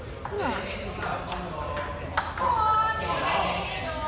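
Several people talking and exclaiming in a large room, with a few short, high-pitched pings scattered over the voices.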